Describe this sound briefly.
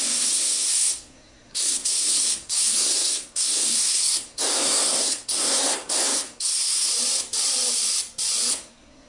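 An airbrush spraying paint in many short bursts: a steady hiss of compressed air that starts and stops each time the trigger is pressed and released, with brief gaps between bursts.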